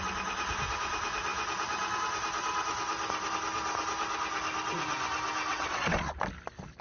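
Hyper Tough cordless drill spinning a 1-1/4" hole saw through the side of a plastic bucket full of water, a steady whine with a fast flutter. The drill stops about five and a half seconds in, and water splashes out of the freshly cut hole.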